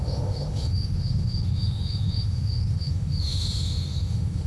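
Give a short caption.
Crickets chirping at night: a quiet, steady, fast high-pitched pulsing, over a low rumble.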